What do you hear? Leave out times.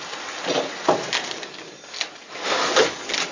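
Cardboard box flaps and bubble-wrap packaging rustling and scraping as a boxed mountain bike is handled and drawn out.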